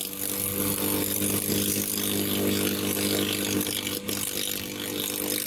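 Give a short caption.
A hot dog pressed against an energized high-voltage line, with the current arcing and burning through it.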